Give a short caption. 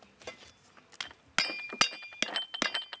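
Metal cleaver chopping on a wooden chopping block: two quick runs of sharp chops.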